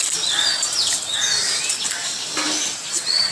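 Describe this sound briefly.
Fish pieces being scraped against the blade of a boti, a foot-held curved Bengali kitchen blade, to take off the scales. The strokes are short and rasping, come in irregular runs, and pause between pieces.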